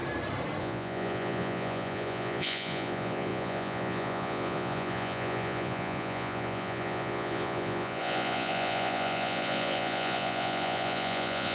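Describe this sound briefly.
Vertical lathe turning a grey cast iron V-belt pulley, the single-point tool cutting into a belt groove: a steady metallic screech with held high whining tones over the machine's running noise.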